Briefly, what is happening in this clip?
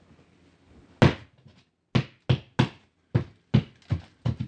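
Hammer striking drywall, about ten sharp blows.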